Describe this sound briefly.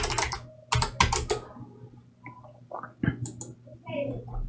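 Typing on a computer keyboard.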